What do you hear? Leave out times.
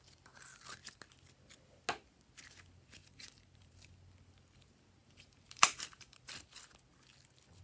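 Hands squeezing, kneading and stretching glossy glitter slime: sticky crackling and popping, with irregular sharp snaps and a few louder pops as the slime pulls apart and closes.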